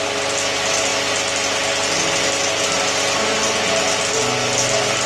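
Steady mechanical whir of a running 16 mm film projector and Nipkow scanning-disk telecine. Faint notes change pitch every second or so.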